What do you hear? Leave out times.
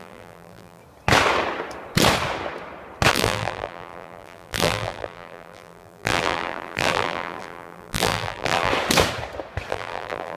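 Shotgun shots fired in strings, each a sharp report with a short ringing echo.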